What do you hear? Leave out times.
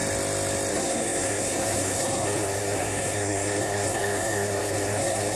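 Small petrol engine of a motorized bicycle running steadily.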